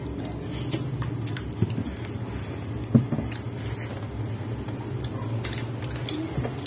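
Hands pulling soft durian flesh out of an opened spiky husk: wet squishing and scattered small clicks, with two sharper knocks about two and three seconds in, over a steady low hum.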